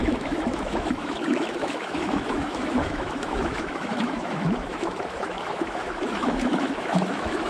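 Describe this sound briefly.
Steady rush of river water flowing.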